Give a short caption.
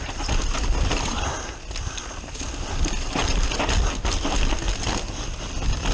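Mountain bike running fast downhill over a rough, rocky dirt trail, heard from an on-board camera: tyres crunching over dirt and stones, with the bike rattling and knocking irregularly, and wind buffeting the microphone as a constant rumble.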